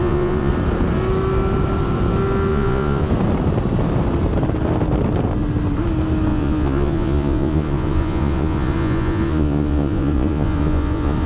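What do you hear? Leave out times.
A 2011 Kawasaki ZX-10R's inline-four engine running at highway speed under heavy wind rush on the microphone.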